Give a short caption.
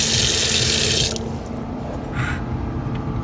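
A few sharp knocks and clatters of kitchenware.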